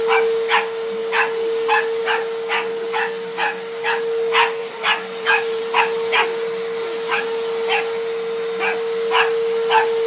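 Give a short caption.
Vacuum cleaner running with a steady hum.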